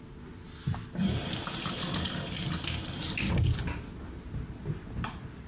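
A kitchen tap running into a sink for about three seconds, starting about a second in and shut off just before the fourth second, with a low bump shortly before it stops.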